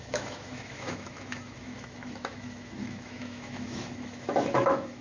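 Masala frying quietly in an aluminium pan as mashed roasted eggplant is tipped in from a plate, with a few light clicks of plate and spoon against the pan. Near the end comes a louder stretch as a metal spoon starts stirring and scraping in the pan.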